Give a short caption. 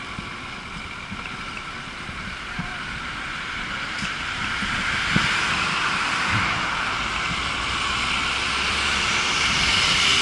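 E-bike riding along a town street: a steady tyre-on-tarmac rush with a thin, steady whine.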